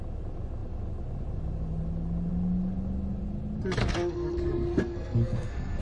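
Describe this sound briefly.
Steady low rumble of a car heard from inside the cabin as it idles and creeps forward in a drive-thru line.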